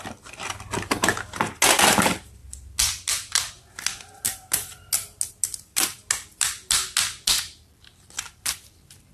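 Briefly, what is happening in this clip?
Plastic toys rustling and scraping as they are rummaged in a fabric storage box.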